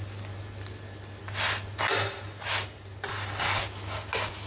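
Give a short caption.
Metal spatula scraping and pressing on a flatbread on a flat dosa tawa as the bread puffs up: a run of short rasping scrapes.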